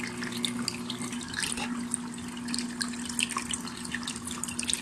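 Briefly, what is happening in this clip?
MOSPRO pet water fountain running continuously, water trickling and dripping from its flower-shaped spout into the basin. A steady low hum from its pump sits under the trickle.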